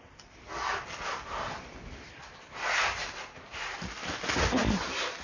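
Rustling of a jamdani sari's fabric as it is unfolded and spread out by hand, in a few swishes.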